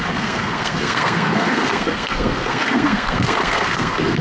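Kayak paddle strokes in shallow river water: the blades dip and splash, with many small irregular splashes and drips.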